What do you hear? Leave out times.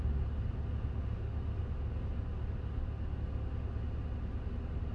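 Diesel engine of a Mitsubishi Fuso KK-MK27HM midi bus heard from inside the bus, running steadily at low revs.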